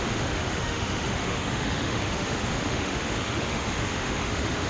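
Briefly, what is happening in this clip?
Steady rush of river water spilling over a mill dam, an even, unchanging hiss and roar.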